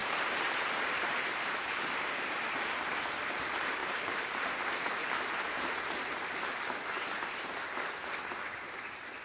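Large audience applauding, many people clapping steadily, the applause slowly dying down toward the end.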